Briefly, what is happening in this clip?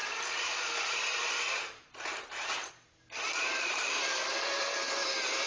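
Small electric motors of a model tank's Tamiya twin-motor gearbox whining and whirring steadily.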